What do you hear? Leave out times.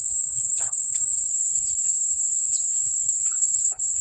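Insects trilling: a steady, unbroken high-pitched drone, with a few faint clicks and short chirps scattered over it.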